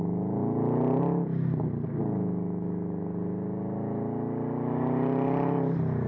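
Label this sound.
car engine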